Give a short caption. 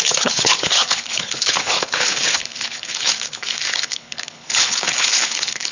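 Cardboard box and plastic wrapping being handled while unpacking, crinkling and rustling in irregular bursts with short pauses.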